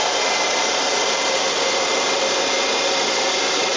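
The electric motor-driven hydraulic pump of a CVRT Striker runs steadily, driving the ram that raises the ATGM launcher. It makes a constant whir with a steady tone.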